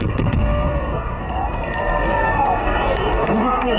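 Aerial firework shells bursting, a few sharp bangs in the first half second, followed by scattered faint crackles. Spectators' voices and exclamations rise over them from about one and a half seconds in.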